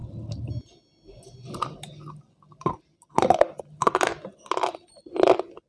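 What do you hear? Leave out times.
Close-miked biting and chewing of crumbly white chalk-like sticks: quick runs of crisp crunches.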